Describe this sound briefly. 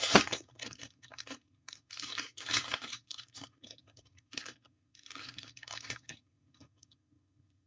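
Plastic wrapping on a sealed trading-card box crinkling and tearing as it is opened by hand, in irregular bursts.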